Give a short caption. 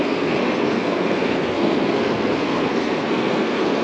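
Ocean surf breaking and washing up a sandy beach: a steady, even rush that doesn't let up.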